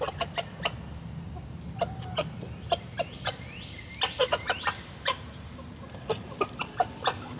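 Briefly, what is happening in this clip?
Backyard chickens clucking quietly.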